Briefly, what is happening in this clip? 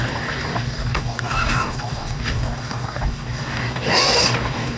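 A hooked catfish splashing and thrashing at the water surface while it is played on a lure rod.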